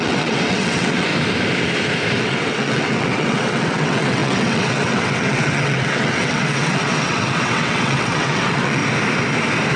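A Boeing 737's twin jet engines running at low taxi power as the airliner turns on the runway. It is a steady, even rush with a thin high whine over it.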